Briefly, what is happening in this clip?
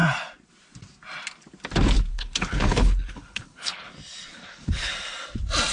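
Irregular knocks, deep thumps and rustling inside a car cabin as people shift about in their seats.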